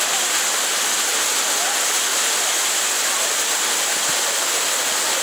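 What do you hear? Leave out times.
Heavy hailstorm: hail and rain pelting the ground and foliage in a dense, steady hiss.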